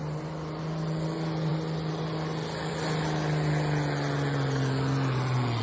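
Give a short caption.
Modified farm pulling tractor's diesel engine at full throttle, hauling the sled down the track. Its pitch holds high and steady, creeping up a little.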